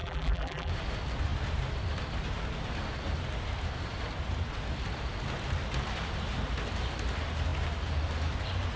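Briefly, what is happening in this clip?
Steady rain falling, an even patter, over a low rumble.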